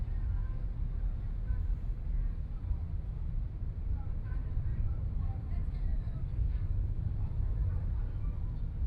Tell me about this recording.
Evening in the park, Binaural recordings, Zoom H4n+ Soundman OKM II